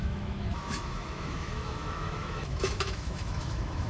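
Metal tongs clinking against a steel pot, a few short sharp clicks, over a steady low rumble of street traffic.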